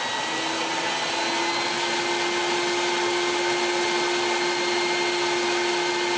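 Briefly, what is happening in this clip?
Shop vac running steadily, its hose held to a Lego four-cylinder piston engine to drive it: a loud rush of air with a steady whine.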